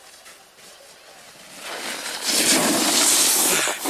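Snowboard skidding across snow as the rider slides to a stop: a scraping hiss that starts about halfway through, swells quickly and stays loud to the end.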